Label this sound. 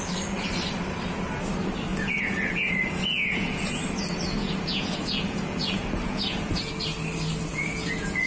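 bird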